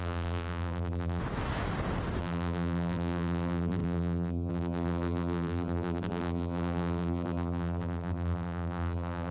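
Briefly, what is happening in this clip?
Steady rush of wind over a camera microphone mounted on a hang glider in flight, the airflow buffeting the mic as the glider descends toward its landing.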